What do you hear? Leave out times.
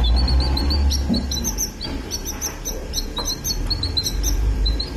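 Canaries chirping in a cage.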